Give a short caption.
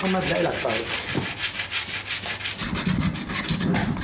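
Hand-sanding a glass sculpture with sandpaper.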